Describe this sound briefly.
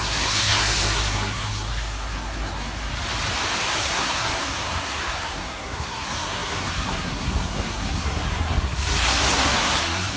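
Small waves washing onto a sandy beach.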